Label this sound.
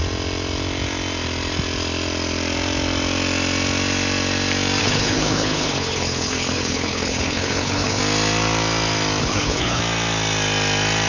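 brush cutter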